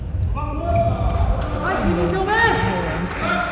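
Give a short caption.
A basketball being dribbled on a hardwood gym floor, its bounces echoing through a large sports hall, with players shouting over it.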